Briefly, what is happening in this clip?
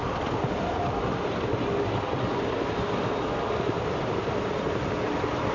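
Ride-on miniature train running along its track.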